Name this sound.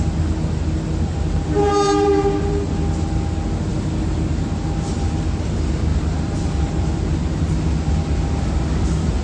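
train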